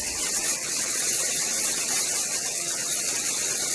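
Steady high-pitched hiss with a low rumble underneath, even throughout with no distinct events.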